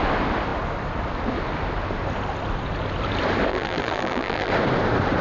Soundscapes > Nature
Calm Sea Waves3 - Japan - Binaural
Recorded waves on a beach in a small quiet town in Japan. Recorded with: Zoom H5 Soundman OKM2 Classic